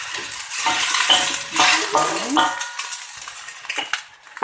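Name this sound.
wok stirring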